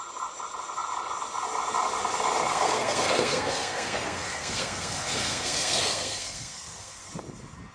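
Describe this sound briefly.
Stadler Flirt electric multiple unit passing close by at a station platform.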